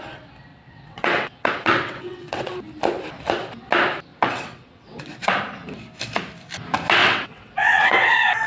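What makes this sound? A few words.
knife chopping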